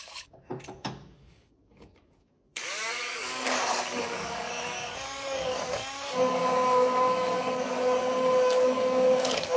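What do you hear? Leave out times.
Braun immersion blender puréeing soup in a pot.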